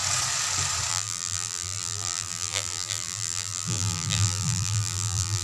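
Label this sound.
frying food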